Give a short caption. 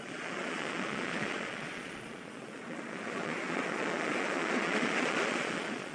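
Ocean surf.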